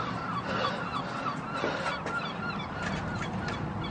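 Birds honking, many short calls repeating over and over, in the manner of geese or other fowl.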